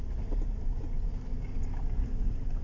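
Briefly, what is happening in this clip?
Low, steady rumble of a car and its tyres on a torn-up gravel road, heard from inside the cabin, with a few light clicks.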